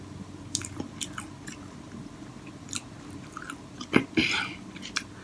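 Close-up chewing of hot Cheeto-fried king crab leg: soft wet mouth clicks and smacks, with one louder smack about three and a half seconds in.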